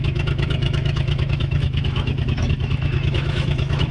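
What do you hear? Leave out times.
Old 1942 Chevrolet truck engine idling steadily with an even, low firing beat.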